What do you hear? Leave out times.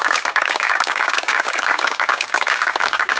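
A crowd of people applauding: many hands clapping steadily, dense and continuous.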